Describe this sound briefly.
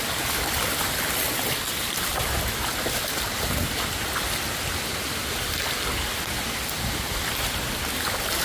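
Wind buffeting a phone microphone as a steady low rumble, with occasional rustles and crunches from feet on dry leaves and stones.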